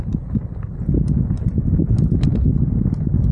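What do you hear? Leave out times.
Mountain bike riding over a rough dirt track: tyres rolling with scattered rattling clicks, under a low rumble of wind on the microphone.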